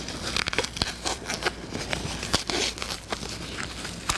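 Clear plastic protective film crinkling and crackling as it is pulled and cut away from a leather handbag's handle with scissors, with many irregular sharp clicks.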